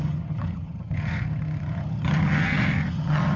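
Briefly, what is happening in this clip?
Dirt bike engine revving.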